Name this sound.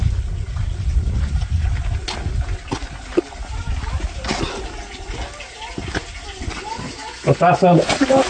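voice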